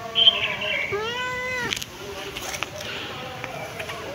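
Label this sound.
cat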